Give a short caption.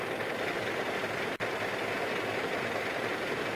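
Steady hum of idling emergency-vehicle engines, with faint voices underneath.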